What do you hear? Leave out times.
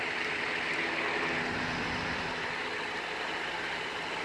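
Parked FDNY ambulances and a rescue truck with their engines idling, a steady heavy engine hum.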